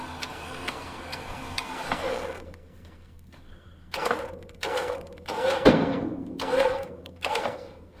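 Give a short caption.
Winch pulling a strap wrapped around a side-by-side's tyre to drag the wheel sideways onto a trailer.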